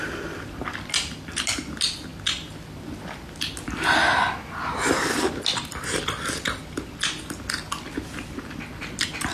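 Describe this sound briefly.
Close-up eating sounds: a person biting and chewing fried meat and noodles from a pot of malatang, with wet chewing and many small sharp mouth clicks.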